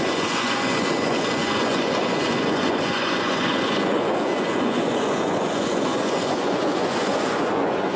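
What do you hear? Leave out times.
Boeing 737-800's CFM56-7B turbofan engines on final approach and touchdown: a steady, loud jet rush that holds level throughout.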